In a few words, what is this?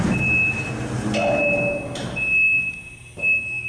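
freight elevator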